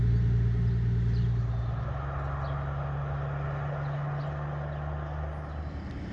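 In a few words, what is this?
engine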